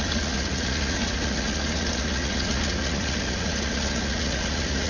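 Steady hum of an idling truck engine, with a pan of potatoes frying underneath it.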